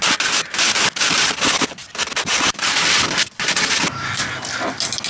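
Clear packaging tape crackling and rasping irregularly as it is pulled from a handheld tape dispenser and pressed over a fiberglass-mash repair, with many small sharp crackles.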